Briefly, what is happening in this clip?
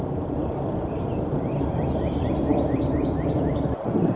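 Outdoor ambience of wind rumbling on the microphone, with birds singing short trilled phrases.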